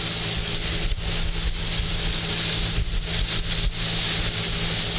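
A boat's inboard engine running steadily with a low, even drone, under a constant hiss of wind and water.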